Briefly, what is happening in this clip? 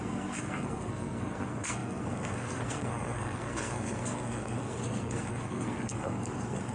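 Ice being chewed in the mouth: a few soft, scattered crunching clicks over a steady low room hum.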